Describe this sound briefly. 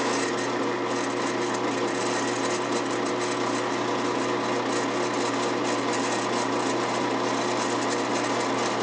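Drill press running steadily with its bit cutting dry into an aluminum cylinder-head blank: a constant motor hum under a continuous scraping of the cut.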